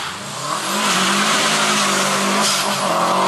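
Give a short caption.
Porsche 911 Carrera flat-six revving up and down hard through tight corners, with tyres squealing.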